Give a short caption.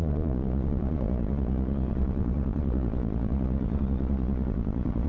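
Royal Enfield Continental GT 650's 648 cc parallel-twin engine running steadily under a riding motorcycle.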